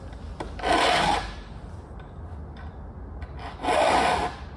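A saw file drawn across the teeth of a hand saw held in a wooden saw vise: two rasping file strokes about three seconds apart, sharpening the saw's teeth.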